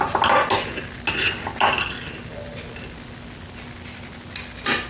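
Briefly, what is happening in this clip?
Small teaspoon clinking as sugar is spooned out: light, scattered clinks.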